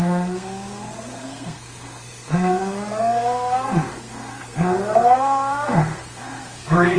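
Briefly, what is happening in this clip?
A wounded man with a gunshot wound moaning in pain.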